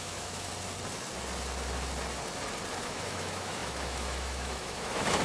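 Red Geysir ground fountain firework burning with a steady hiss. Near the end it swells louder with rapid crackling as it flares into its crackling finale.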